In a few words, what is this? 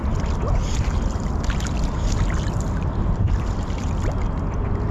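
cast net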